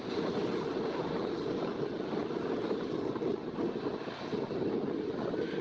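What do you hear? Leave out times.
Jet engines of a Boeing 767-300 freighter running steadily as the aircraft rolls along the runway.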